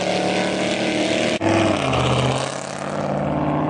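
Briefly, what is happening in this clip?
Several car engines revving and accelerating, heard as a string of short clips with abrupt cuts, the engine pitch rising and falling in each.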